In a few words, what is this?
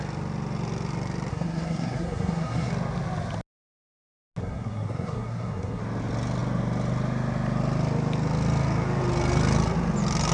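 ATV engine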